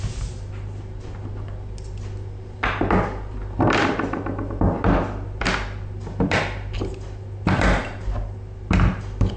Kitchen Clock LNG, Experimental Binaural 61